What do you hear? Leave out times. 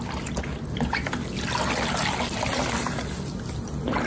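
Porous bath sponges squeezed and wrung by hand in a basin of plain rinse water, water trickling and splashing out of them.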